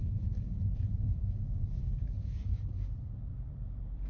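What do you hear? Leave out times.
2016 Chevrolet Malibu 2.0T's turbocharged four-cylinder running through a Borla axle-back exhaust with the resonator deleted: a low, steady exhaust drone while cruising.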